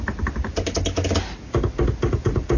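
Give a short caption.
Typing on two laptop keyboards in short runs of rapid key clicks: the butterfly-mechanism keyboard of a 2019 13-inch MacBook Pro, whose keystrokes are hard and loud, and the scissor-switch keyboard of a 16-inch M2 Pro MacBook Pro, whose keystrokes are softer but crisp.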